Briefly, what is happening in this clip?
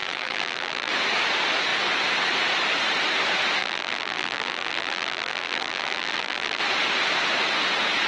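Torrential rain and flash-flood water rushing along a street, a steady unbroken rushing noise.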